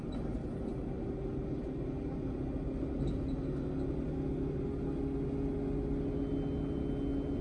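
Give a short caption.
Inside an Alexander Dennis Enviro 200 single-decker bus under way, its engine pulling hard over steady road rumble. The engine note climbs.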